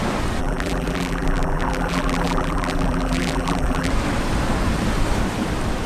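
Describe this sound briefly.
Sea surf and wind on the shore rocks: a steady rushing noise that swells and eases a little in loudness.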